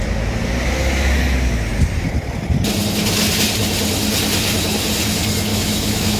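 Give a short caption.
Street traffic: a car passes with a low rumble.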